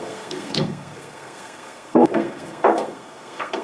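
Knocks and clunks of a lathe chuck being changed. Ringing fades from mallet blows that free the three-jaw chuck, then two sharp knocks come a little over two seconds in, with lighter metal clinks near the end, as the heavy chuck comes off onto a wooden board.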